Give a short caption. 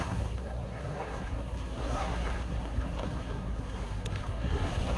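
Sea waves surging and washing up a sand-and-gravel beach, swelling several times, over a low wind rumble on the microphone.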